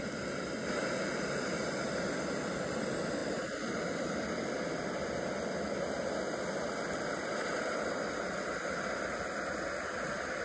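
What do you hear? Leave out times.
Steady, even rush of ocean surf, with no separate wave crashes standing out.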